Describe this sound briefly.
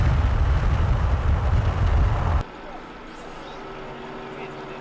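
Loud, steady rumble of a vehicle on the move, road and engine noise heard from inside the vehicle.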